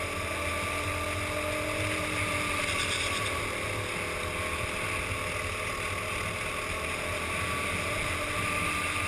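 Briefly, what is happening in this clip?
Go-kart engine running hard under the driver's seat, heard through a helmet camera's waterproof housing.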